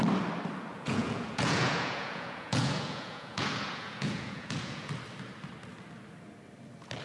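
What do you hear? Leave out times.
A basketball bouncing again and again on a hardwood gym floor at an irregular pace, each impact echoing through the large, empty hall.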